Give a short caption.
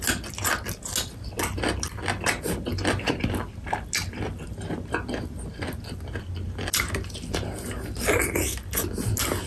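Close-miked chewing of mouthfuls of rice and beef rendang eaten by hand, with a steady run of sharp wet mouth clicks and a few louder bursts.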